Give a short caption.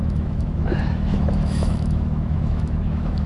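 Evinrude outboard motor idling with a steady low hum, under wind and water noise.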